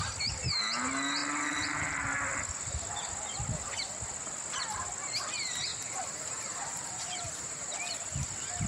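Outdoor ambience: small birds chirping on and off over a steady, high-pitched insect drone. About a second in, a drawn-out animal call lasts nearly two seconds.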